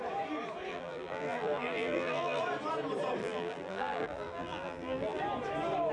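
Several people talking over one another, indistinct chatter that goes on without a break.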